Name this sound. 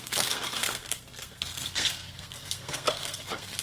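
packaging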